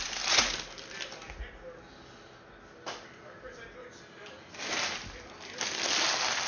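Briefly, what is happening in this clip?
Foil wrappers of Bowman baseball card packs crinkling as they are torn open, with cards handled between packs.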